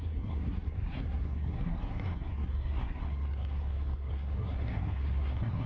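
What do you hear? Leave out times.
Twin Mercury Racing 1350 V8 engines of an offshore catamaran running steadily under way, a loud low drone mixed with rushing water from the wake.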